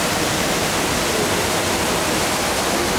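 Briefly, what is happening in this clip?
St Nectan's Glen waterfall pouring into its plunge pool, heard from right at its base: a loud, steady rush of falling water.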